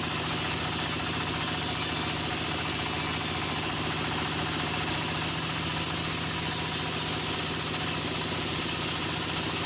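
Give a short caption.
Sawmill band saw running and cutting lengthwise through a log: a steady machine drone with the hiss of the blade in the wood.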